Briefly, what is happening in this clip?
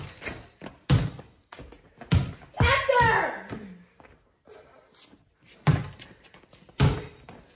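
Basketball bounced on a concrete floor, single loud bounces at uneven intervals, about six in all.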